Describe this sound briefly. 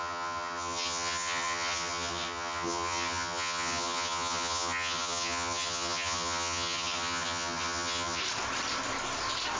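Shower running: a steady hiss of falling water spray, broken by frequent short splashes and patters, over a faint steady tone.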